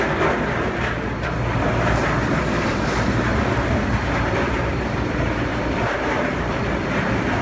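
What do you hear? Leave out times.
Steady running noise of a snack extrusion production line's machinery.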